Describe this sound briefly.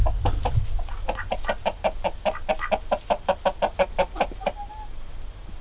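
Backyard chickens clucking.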